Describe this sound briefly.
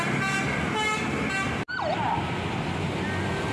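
Bus engines and street traffic running steadily.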